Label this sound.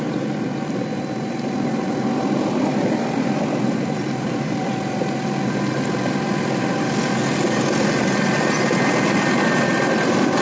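motor grader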